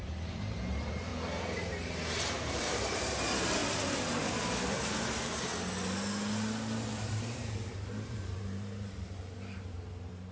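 Twin-turbofan regional jet passing low overhead on landing approach with its gear down. The jet roar comes in suddenly, its engine whine sweeps down in pitch as the aircraft passes, and the roar fades near the end.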